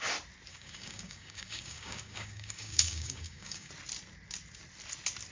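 A dirt bike drive chain being wiped with a cloth rag and lifted: the rag rustles and the chain's links clink loosely, with one sharper clack about two and a half seconds in.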